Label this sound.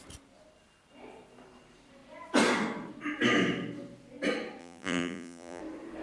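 voice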